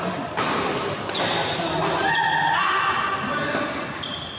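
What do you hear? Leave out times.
Badminton rally: repeated sharp smacks of rackets striking a shuttlecock, several close together at times, with people's voices in the background.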